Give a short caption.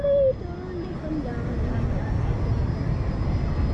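Wind rumbling over the on-board microphone of a Slingshot ride capsule as it swings on its bungee cords, with faint rider voices.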